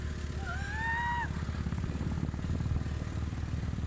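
Motorcycle engine running steadily while riding on a rough gravel dirt track, with a brief rising whistle-like call about a second in.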